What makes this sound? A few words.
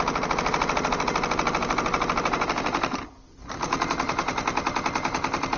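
sewing machine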